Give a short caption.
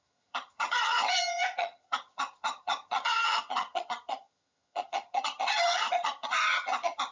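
Chickens cackling together in repeated bouts of rapid clucks that build to longer, drawn-out squawks, with short pauses between bouts.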